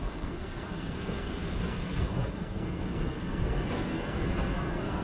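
Riga Carriage Works (RVR) electric commuter train running at the platform, a steady low mechanical noise with faint tones over it and a faint rising tone near the end.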